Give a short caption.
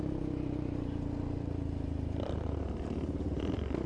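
Yamaha Raptor 700R quad's single-cylinder four-stroke engine being ridden along a dirt trail, its pitch rising and falling again and again as the throttle is worked.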